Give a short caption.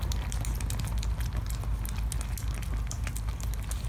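A litter of five kittens eating together from one bowl: a continuous run of small, quick, wet clicks and smacks of chewing, over a low steady rumble.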